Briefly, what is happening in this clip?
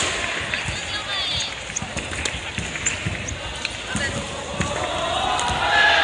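Scattered thuds and light knocks on a wooden gymnasium floor from sports chanbara bouts.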